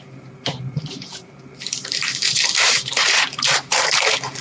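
Hockey card pack wrapper being torn open and crinkled by hand: a dense, crackly rustle in uneven surges from about two seconds in, after a sharp click at the very start.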